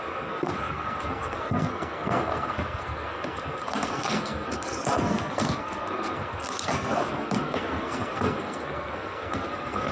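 Cardboard shoe box being handled and opened: irregular knocks, scrapes and rustles of the box, its lid and the wrapping paper inside, over a steady faint hum.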